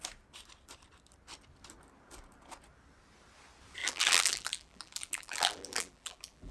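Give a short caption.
Baking paper crinkling and rustling as it is pressed into a tart shell.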